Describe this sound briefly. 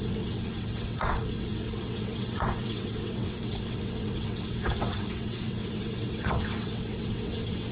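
Kitchen knife cutting a green bell pepper on a wooden cutting board.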